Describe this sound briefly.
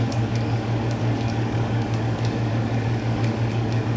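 Cheese sauce squeezed by hand out of a foil pouch into a pot of macaroni: soft squishing with faint scattered crinkles. A steady low hum runs throughout.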